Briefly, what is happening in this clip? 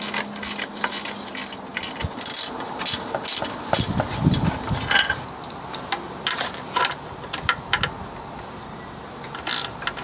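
Hand tools and metal parts clinking and knocking as a hydraulic clutch slave cylinder and clutch fork are fitted and bolted up: scattered sharp clicks and taps.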